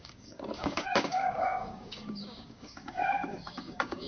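Small metal clicks and knocks from a steel step grill being bolted onto a scooter's floorboard. Two short pitched calls sound in the background, about one and a half seconds in and again near three seconds.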